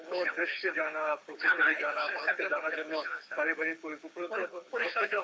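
Only speech: a man talking continuously.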